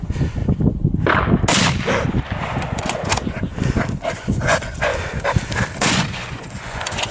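Shotgun shots at a running wild boar, the clearest about one and a half seconds in and about six seconds in, among smaller knocks and rustling.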